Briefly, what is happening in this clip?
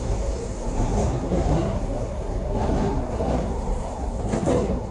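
E4 series double-decker Shinkansen departing along the platform: a steady rumble of wheels on rail with a few sharp clacks.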